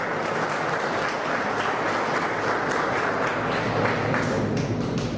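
Audience applauding: dense clapping that thins out to a few scattered claps about four seconds in.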